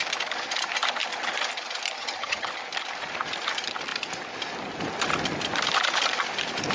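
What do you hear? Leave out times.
Hardtail fat-tire e-bike rolling fast down a rough dirt singletrack: tyres crunching over dirt and rock, with a steady clatter of rattles and knocks from the bike.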